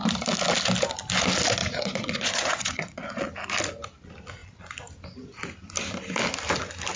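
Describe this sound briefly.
Plastic wrap crinkling and hard plastic kitchenware clicking and knocking as it is handled, a plastic colander basket being lifted out of and set back into its plastic tub.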